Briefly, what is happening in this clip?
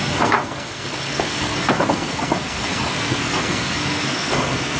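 Sawmill band saw line with a hydraulic log carriage running: a steady loud din of saw and machinery with a low hum.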